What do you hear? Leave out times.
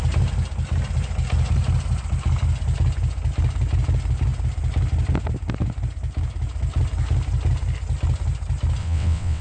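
1977 Moto Guzzi T3 California's air-cooled V-twin running at a steady idle through Conti silencers, a low, even exhaust beat.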